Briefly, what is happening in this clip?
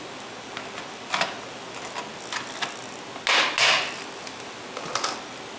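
Irregular plastic clicks and clatter from an Acer Aspire One D250 netbook being taken apart with a small screwdriver: screws worked out, a plastic cover prised off and the case handled on a table.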